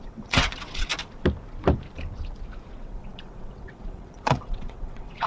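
Scattered knocks and clicks on a fishing boat, about eight in all, some sharp and some duller, from anglers moving and handling their gear on the deck, over a steady low rumble.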